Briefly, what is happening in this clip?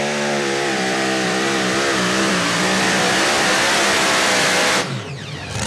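Supercharged engine of a Chevrolet-bodied two-wheel-drive pulling truck under full throttle down a pull track, its pitch climbing.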